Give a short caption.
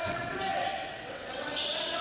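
Indoor basketball game: the ball bouncing on the court with players' shouts and calls, echoing in the gymnasium hall.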